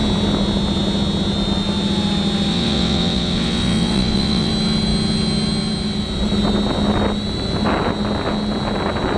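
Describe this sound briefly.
Multirotor drone's electric motors and propellers running steadily in flight, a high whine over a lower hum, heard from the camera carried on the craft.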